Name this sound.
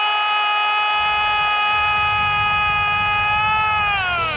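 commentator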